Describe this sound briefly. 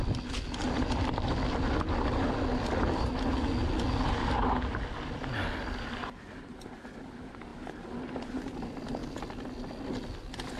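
Mountain bike descending a dirt forest trail: tyres rolling on the ground and the bike rattling and knocking over bumps.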